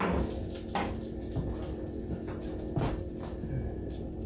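A cooking utensil knocking sharply against a frying pan three times, with a few lighter taps, as slices of French toast are turned over, over a faint steady hum.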